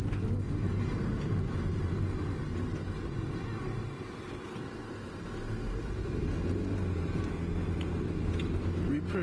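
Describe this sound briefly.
Car driving, heard from inside the cabin.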